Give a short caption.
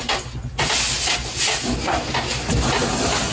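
Scattered light knocks, clicks and rustling of objects being handled and moved about.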